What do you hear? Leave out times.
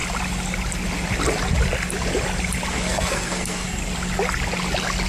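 Small waves lapping and trickling on a pebble shoreline, over a steady low rumble of wind on the microphone.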